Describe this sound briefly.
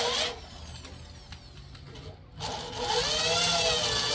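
Power drill boring a hole through a small metal plate, the bit squealing in the metal with a wavering pitch.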